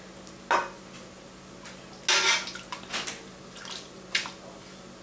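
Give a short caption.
Metal ladle clanking and scraping against the inside of a large stainless steel stockpot as chicken and dumplings are dished out. There are a few sharp clanks.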